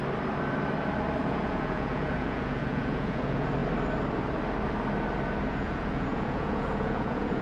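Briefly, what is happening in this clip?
Steady low drone of a passing engine, its pitch gliding slowly.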